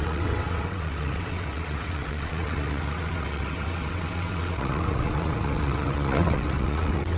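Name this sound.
backhoe engine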